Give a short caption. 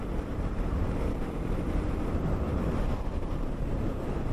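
Bajaj Pulsar NS200 single-cylinder engine running at a steady cruise, with wind rushing over the camera microphone.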